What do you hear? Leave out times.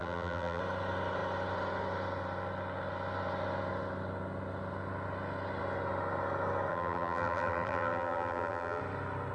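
Paramotor engine droning steadily overhead, its pitch holding level while the volume gently swells and fades as the wing moves around the field.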